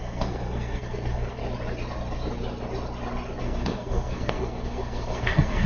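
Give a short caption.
Aquarium water bubbling from rising air bubbles over a steady low hum.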